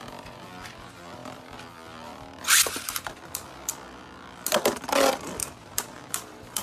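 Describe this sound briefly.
Beyblade spinning tops whirring on a plastic stadium floor.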